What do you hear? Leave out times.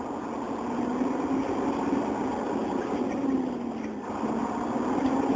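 An engine running steadily, its pitch rising and falling slightly a few times.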